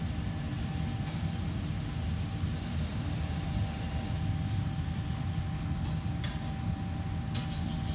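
Kitchen background noise: a steady low machine hum with a faint steady whine, and a few light clinks and clatters of kitchenware in the second half.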